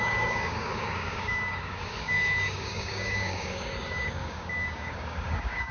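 Vehicle reversing alarm beeping: a single high tone repeating evenly, a little more than once a second, over steady street traffic noise and a low engine rumble.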